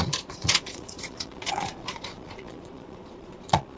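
Foil-faced sound-deadening mat crinkling as it is pressed and rolled onto the car's floor pan with a roller tool: a scatter of small clicks and crackles, with one sharper click near the end.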